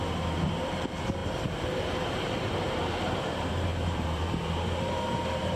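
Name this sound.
skid steer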